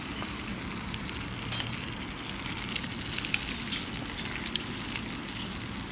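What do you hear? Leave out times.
Wood campfire crackling with scattered pops under a steel pan of stew simmering on the grill.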